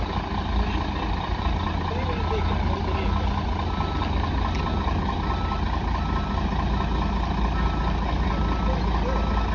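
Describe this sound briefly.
Articulated single-deck bus reversing.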